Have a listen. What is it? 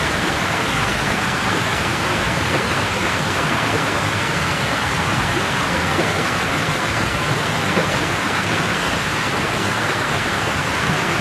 Soundscapes > Urban
ambience fountain city stream
Fontana delle 99 Cannelle, abruzzo, recorded with zoom h6
drip, founta, stream, water